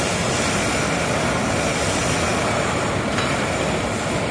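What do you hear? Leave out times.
Steady rushing background noise.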